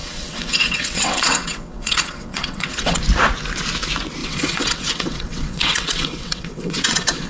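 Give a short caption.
Metal clinks and light rattles of a Honda Gold Wing GL1500 front brake caliper and a steel C-clamp being handled and fitted together, so the clamp can push the caliper pistons back.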